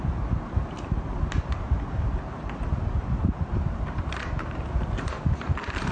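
Chess pieces clicking as they are set down and moved on a wooden chessboard, a few scattered clicks and then a quick run of them near the end, over a steady low rumbling noise.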